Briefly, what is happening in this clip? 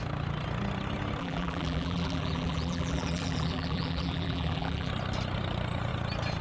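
Heavy vehicle engine running steadily, played for toy tractor and excavator play.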